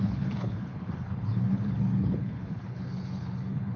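A vehicle engine running at a steady low idle hum close by, with a little wind noise on the microphone.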